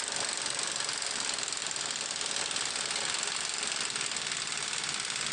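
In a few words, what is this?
impact wrench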